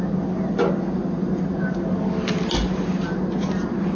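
A metal ladle and batter being handled at a foil loaf pan and mixing bowl: a few faint clicks, and one sharp knock of the ladle about two-thirds of the way through, over a steady low hum.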